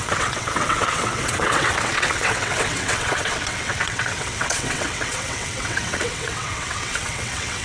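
Puppies eating: a steady, irregular patter of small wet clicks and smacks from chewing mouths and teeth.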